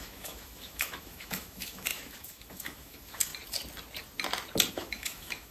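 Someone chewing stewed pork close to the microphone: faint, irregular smacks and clicks, with a louder cluster about four to four and a half seconds in.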